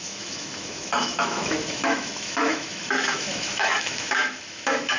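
Sliced leeks going into a stainless saucepan of melted butter and sizzling gently as they start to sweat, while a spatula scrapes and knocks against the metal tray and pan in a run of sharp strokes about twice a second.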